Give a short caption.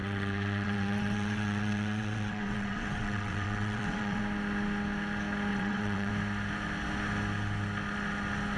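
Electric motor and propeller of a ParkZone J-3 Cub model plane in flight, heard from a camera on the plane: a steady whine with wind rushing over the microphone.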